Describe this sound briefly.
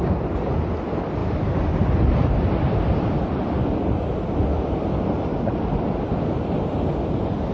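Sea surf breaking and washing over coastal rocks, with wind buffeting the microphone: a steady, loud rushing.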